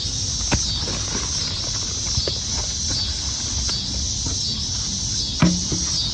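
A steady, high insect chorus swelling and fading in a regular pulse, with one sharp knock about five and a half seconds in as the root ball of a container-grown elephant ear comes free of its upturned plastic pot. A fainter click comes about half a second in.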